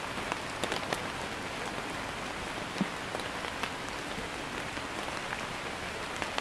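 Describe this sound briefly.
Light drizzling rain falling steadily: an even hiss dotted with the sharp ticks of individual drops landing.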